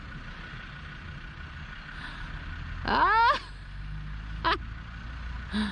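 Steady low rumble of a hot air balloon's propane burner firing as the balloon climbs overhead. A person gives one loud rising whoop about three seconds in, with two short calls after it.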